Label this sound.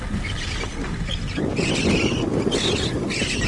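wind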